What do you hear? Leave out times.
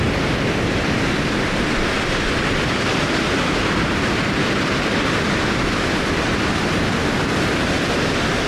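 Steady rushing sea surf with wind, swelling and easing slightly.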